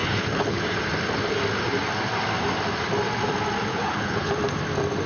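Steady low running noise of a vehicle, a constant rumble with a low hum and no distinct events.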